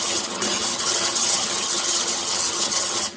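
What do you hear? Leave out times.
Stick (arc) welding on steel.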